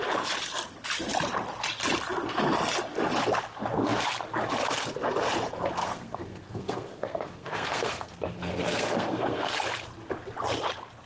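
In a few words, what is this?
waves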